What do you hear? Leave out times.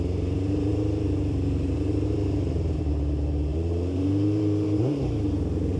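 Motorcycle engine heard from the rider's seat while riding at low speed.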